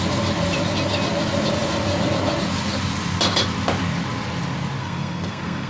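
Egg sizzling in a hot wok over a gas burner while it is stirred with a metal ladle. A little past halfway, the ladle clanks sharply against the wok three times in quick succession.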